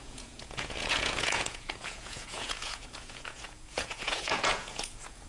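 Tarot cards being handled and shuffled by hand: irregular papery rustles and sharp card flicks, with louder snaps about one and a half seconds in and again near the end.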